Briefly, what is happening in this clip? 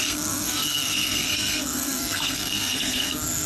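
Toenail nippers snipping a thick big toenail, a few sharp clicks over a low steady hum.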